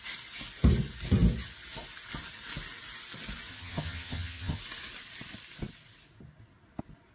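Pork mince sizzling in a hot, oiled frying pan as it goes in and is stirred with a wooden spatula, with dull thumps about half a second in and light knocks of the spatula against the pan. The sizzle stops abruptly near the end, leaving a quieter background with a single knock.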